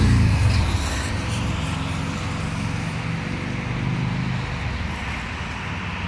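Road traffic passing: a vehicle's engine note drops in pitch and fades over the first second or so, then a steady low traffic rumble.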